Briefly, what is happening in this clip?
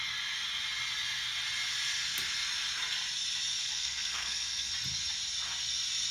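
Model steam locomotive's sound decoder playing a steady steam hiss through its small onboard speaker.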